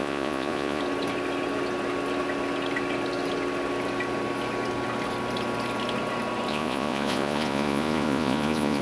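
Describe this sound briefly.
Biocube 29 reef aquarium running: water trickling and pouring through the tank's filtration over the steady hum of its pump.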